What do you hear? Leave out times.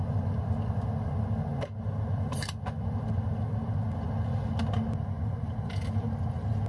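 Steady low drone of an airliner cabin in flight, with a few sharp clicks and clinks from cans and cups being handled in the galley.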